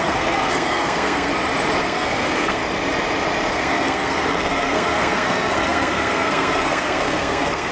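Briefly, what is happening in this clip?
Several crawler bulldozers running together under load: a dense, steady diesel din with high metallic squealing tones that waver and slowly glide in pitch.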